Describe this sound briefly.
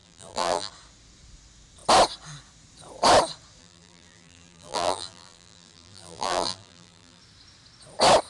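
Shih Tzu barking at the person filming it.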